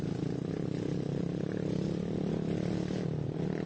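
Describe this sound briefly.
Habal-habal motorcycle engine running steadily and loudly at riding speed, with small rises and dips in pitch as the throttle changes.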